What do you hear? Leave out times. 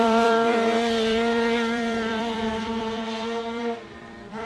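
Four 85cc speedway motorcycles starting a heat and racing.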